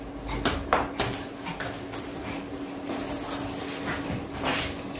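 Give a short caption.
Scattered short knocks and clicks over a steady low hum.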